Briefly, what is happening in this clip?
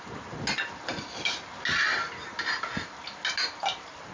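Pre-boiled mutton pieces going into a steel pot of boiling masala: irregular metal clinks and scrapes of a utensil against the pot, with wet splats.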